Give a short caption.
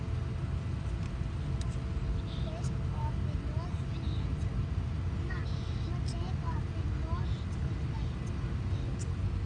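Steady low rumble inside an airliner cabin with the engines running on the ground, the level even throughout, with a faint steady whine over it. Faint voices of other passengers are in the background.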